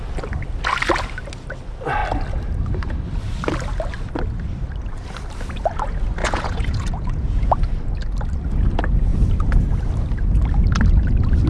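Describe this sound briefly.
Lake water splashing and lapping at the side of a boat as a muskellunge is held in the water and released.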